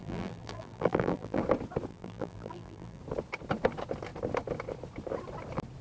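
Irregular knocks, clicks and scraping of an angle grinder's body being pushed and fitted into a welded steel bracket under a table; the grinder is not running.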